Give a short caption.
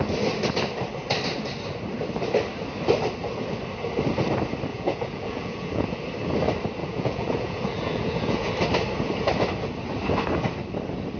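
Passenger train running at speed, heard from inside the coach: a steady rumble of wheels on rail, broken by irregular clacks as the wheels cross rail joints.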